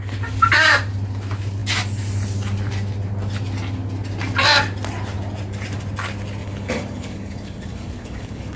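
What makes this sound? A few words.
chicken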